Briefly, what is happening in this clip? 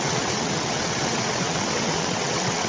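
Mountain stream rushing over boulders in rapids: a steady, loud rush of white water.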